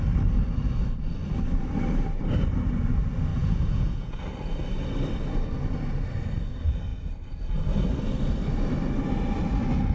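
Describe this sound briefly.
Fingers rubbing and scratching over the surface of a large glowing white sphere close to the microphone: a continuous rumbling, scratchy texture with a few brief dips.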